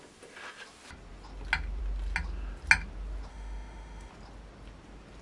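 Light clicks of cutlery on a plate, about half a dozen spread over a few seconds, the loudest a little under three seconds in, over a low steady hum.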